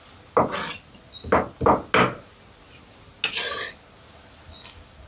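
Cleaver chopping garlic on a thick round wooden chopping board: four sharp knocks in the first two and a half seconds, then a short scrape as the chopped garlic is gathered up with the flat of the blade.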